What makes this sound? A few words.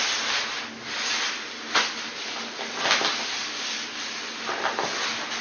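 clothing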